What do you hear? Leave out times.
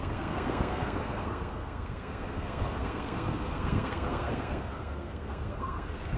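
Small waves breaking and washing up a sandy beach.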